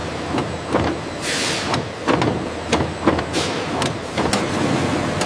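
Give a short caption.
Factory machinery running.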